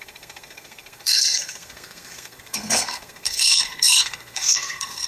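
A spoon scraping and stirring thick avocado ice-cream mixture in a stainless steel bowl: one short scrape about a second in, then a run of quick scrapes through the second half.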